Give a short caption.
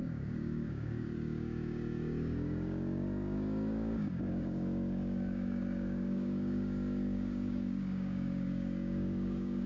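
Ducati Hypermotard 950 SP's 937 cc L-twin engine being ridden hard. The revs climb and fall again and again.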